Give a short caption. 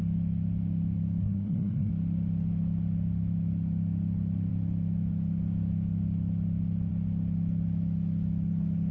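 Yamaha MT-07's 689 cc parallel-twin engine running at steady cruise.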